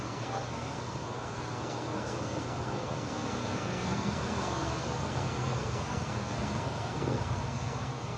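Corded electric hair clipper running with a steady hum as it cuts hair on top of a man's head.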